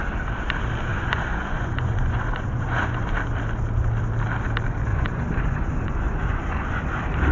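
Steady outdoor noise of wind buffeting the microphone over the low hum of distant city traffic, with a few sharp clicks scattered through it.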